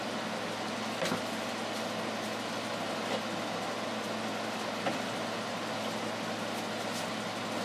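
Steady low hum and hiss of room noise, with a light knock about a second in and two fainter taps later.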